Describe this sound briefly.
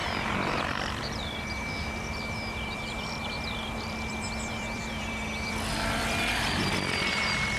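Compass Chronos 700 electric RC helicopter flying 3D aerobatics at a low 1400 rpm headspeed: a steady high whine from the motor and drivetrain, with whooshing swells from the rotor blades several times as it loads up in manoeuvres.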